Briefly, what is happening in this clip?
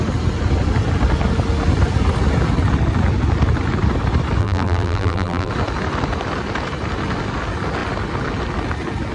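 Bajaj Dominar 250 motorcycle on the move.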